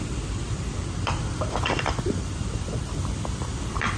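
Wooden toy pieces knocking together in a few short, sharp clacks, the loudest pair near the end.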